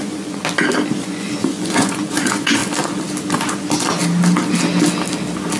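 Spoon stirring a thick mixture of butter, condensed milk and Nesquik in a glass bowl: irregular clinks and scrapes of the spoon against the glass, with soft squishing.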